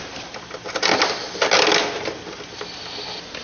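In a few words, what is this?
air tool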